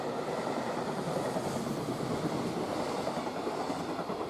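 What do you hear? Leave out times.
A long container freight train hauled by an EF210 electric locomotive passing close by at speed: a steady, loud running noise of wagon wheels on the rails as the container wagons go by.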